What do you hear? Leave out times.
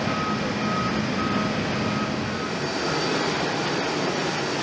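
Jet engine noise from a Boeing 737-800 climbing out after takeoff.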